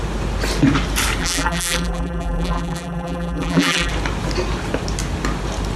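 Steamed prawn peeled by hand at close range: a run of small crackles and clicks from the shell about half a second in. Then a louder short mouth sound about three and a half seconds in as the prawn is eaten, and one more click near the end.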